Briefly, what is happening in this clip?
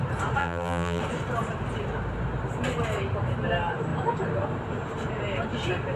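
Cabin noise of a Solaris Urbino 8.9 city bus driving along a street.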